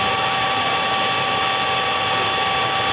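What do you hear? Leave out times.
Steady, even hiss with two faint, constant high hums underneath; nothing starts, stops or changes.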